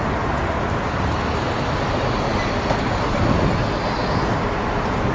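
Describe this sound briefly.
HXD1B electric locomotive hauling 25B passenger coaches past while pulling out of a station: a steady rumble of wheels on rail.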